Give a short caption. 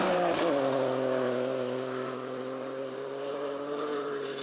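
Rally car engines at high revs on gravel stages, in several cuts. First a Škoda Fabia rally car sliding through a loose-gravel corner.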